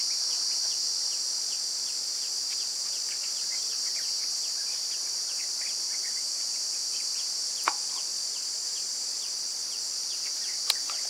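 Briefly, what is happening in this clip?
Steady high-pitched chorus of insects buzzing.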